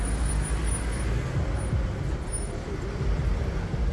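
Street traffic: vans and cars driving past close by, their engines and tyres giving a loud, steady, deep noise.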